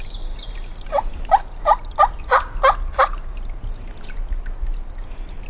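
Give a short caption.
Hen turkey yelps made on a mouth diaphragm call, two runs of about six or seven sharp notes, and a wild turkey gobbler gobbling in between.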